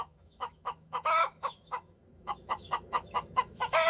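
Domestic hen cackling: a fast run of short clucks with two longer, louder squawks, one about a second in and one near the end. It is the loud cackle that the owner takes as the hen announcing a freshly laid egg.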